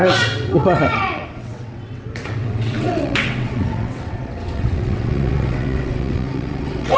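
A young girl's voice talking and calling out while playing, with a loud high-pitched cry near the end, over a steady low hum.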